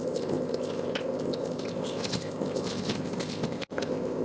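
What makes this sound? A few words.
water tap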